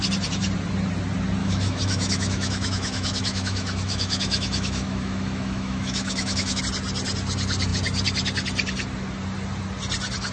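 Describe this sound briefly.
Hand-drill friction fire: palms rubbing a wooden spindle rapidly back and forth, its tip grinding against a wooden hearth board with a scratchy, rasping hiss.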